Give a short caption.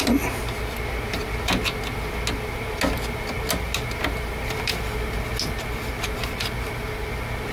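Scattered faint clicks and taps of a plastic 3D-printer X-carriage plate being handled and shifted against the carriage, about a dozen in all, over a faint steady hum.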